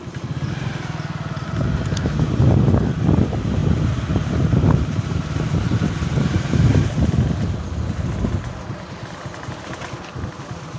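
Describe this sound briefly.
Motorcycle engine running while the bike is ridden along.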